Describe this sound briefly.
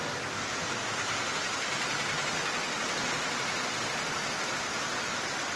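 Heavy rain falling with a steady hiss.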